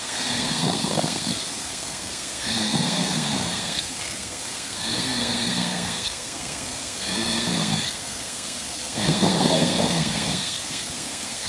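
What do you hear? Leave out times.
A sleeping baby snoring faintly.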